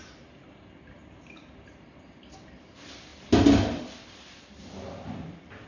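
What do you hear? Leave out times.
Washing up at a stainless steel kitchen sink: a few short knocks and clinks with water dripping.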